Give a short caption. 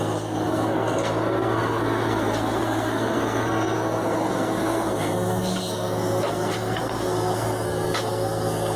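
JCB 30PLUS mini excavator running steadily as its bucket digs through soil and broken rock around concrete piles.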